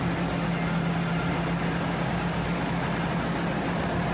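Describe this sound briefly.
Hurdle resaw running steadily as it saws a cant into boards, a constant machine hum with a steady low tone under the noise of the cut.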